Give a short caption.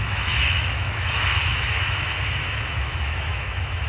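Airbus A300 freighter's twin jet engines at takeoff power during the takeoff roll.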